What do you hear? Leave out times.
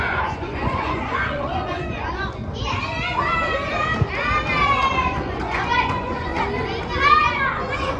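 Children shouting and calling out, many high voices overlapping with no let-up.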